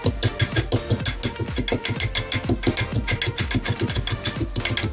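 Garlic being pounded by hand in a small steel cup: a rapid, even run of sharp metallic knocks.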